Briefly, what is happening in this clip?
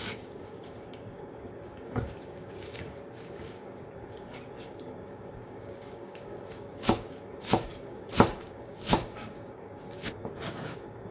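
Kitchen knife chopping softened cabbage on a plastic cutting board, giving sharp knocks of the blade on the board.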